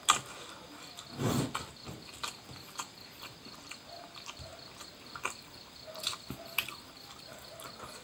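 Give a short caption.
Close-up eating sounds of a rice meal eaten by hand: chewing, with many short, irregular wet clicks and smacks.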